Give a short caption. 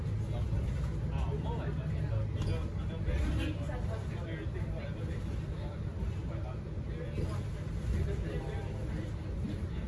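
Cabin sound of a MAN NL323F (A22) single-deck diesel bus on the move: steady low engine and drivetrain noise with road noise.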